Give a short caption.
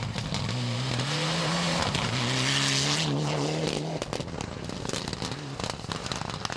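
Rally car engines revving hard through a corner, one car after another.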